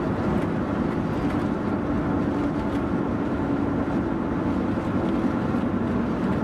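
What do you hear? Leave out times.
Steady road and engine noise heard inside a car cruising at highway speed on wet pavement: a constant drone with tyre hiss, unchanging throughout.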